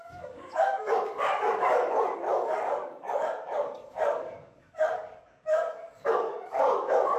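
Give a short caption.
Shelter dogs in their kennels barking almost continuously.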